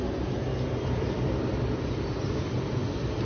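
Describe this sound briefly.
Steady low machinery hum.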